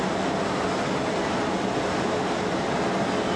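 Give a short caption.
CNC shaping lathe for porcelain insulators running, a steady machine noise with a constant hum.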